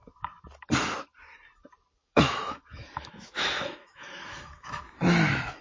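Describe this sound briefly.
A rock climber's hard breathing under exertion.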